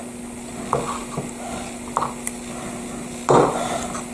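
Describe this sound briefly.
Small plastic alcohol ink bottles handled and set down on a hard tabletop.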